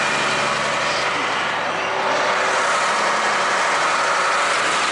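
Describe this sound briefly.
John Deere tractor's engine running.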